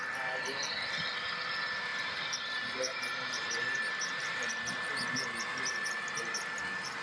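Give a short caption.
HO-scale model train running on the track.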